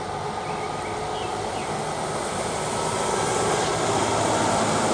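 MAN concrete mixer truck driving past on a street: steady engine and road noise that grows a little louder over the first few seconds.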